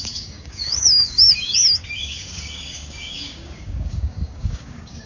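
Birds chirping, with one high warbling whistle that wavers up and down for about a second, followed by shorter high calls.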